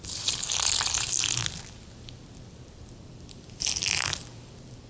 Sound effects > Objects / House appliances
Watering Can Pouring 1
Water pouring from a plastic watering can. Recorded with Rode NTG5.
foley, liquid, pour, pouring, water